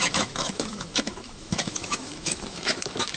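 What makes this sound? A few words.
carabiners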